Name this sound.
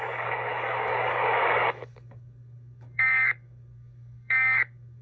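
EAS decoder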